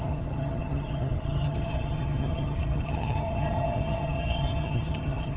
Seaplane Hangar Tallinn, Raviv installation tests
and testing a special sound installation in the hangar
Tallinn, Estonia, 27 May 2010